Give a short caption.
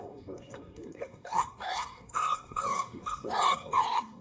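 Bluetick beagle puppy whining and yipping in play.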